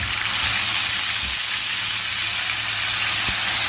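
Ginger-garlic paste sizzling steadily in hot oil in a non-stick frying pan as it is stirred with a silicone spatula, with two low bumps near the end.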